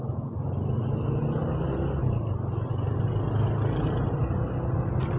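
Engine of the moving vehicle carrying the microphone, running steadily under wind and road noise and growing louder about half a second in. A few short clicks come late on.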